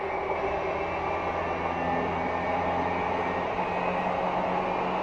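E235-1000 series electric train heard from inside a motor car, running at a steady speed between stations. Wheels rolling on the rails give a steady rumble, with an even hum from the traction motors and gearing.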